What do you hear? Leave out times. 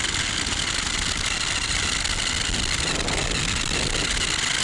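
Whine of the Mini Rock Climber RC crawler's small electric drive motor and gears, rising and falling in pitch with the throttle as it drives, over a low rumble of tyres and wind on tarmac.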